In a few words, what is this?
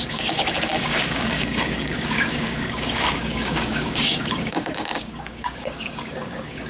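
pouring liquid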